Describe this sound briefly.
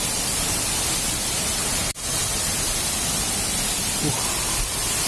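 Steady rushing noise of a waterfall's falling water, loud and even.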